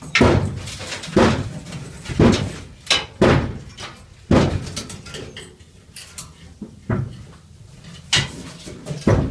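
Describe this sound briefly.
A series of hollow metal knocks and bangs, about ten, irregularly spaced, each with a short echo inside a truck's panelled box body: the truck's removed steel radiator grille knocking against the box wall as it is tied up with string.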